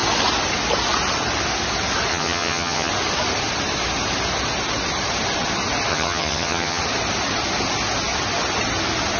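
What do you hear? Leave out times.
Steady rush of a waterfall's falling water.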